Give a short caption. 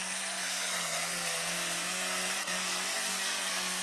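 Pulling tractor's BMW 535i inline six-cylinder engine running flat out under full load while it drags the weighted sled down the track.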